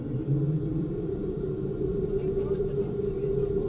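Saab 340B turboprop engine starting up, heard from inside the cabin: a steady hum over a low rumble that grows a little stronger after a second or so.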